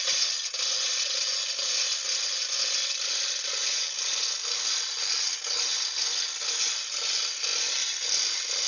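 Metal clinking and scraping of iron chain and a makeshift iron hook against the steel borewell casing as they are worked down the pipe, over a steady background noise.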